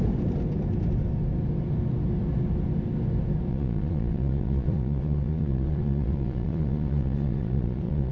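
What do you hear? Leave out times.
Cabin noise of an Airbus A320 taxiing with its jet engines at idle: a steady hum and rumble with several constant tones running through it.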